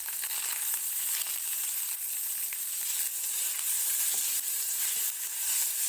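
Cooked rice frying in ghee in a kadai as it is stirred and tossed with a spatula: a steady sizzle with scattered light scrapes and taps.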